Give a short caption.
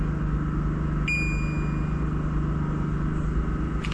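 LG window air conditioner beeping in answer to its remote.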